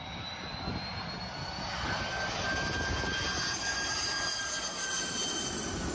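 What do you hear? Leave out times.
Wide-body twin-engine jet airliner passing low overhead on final approach.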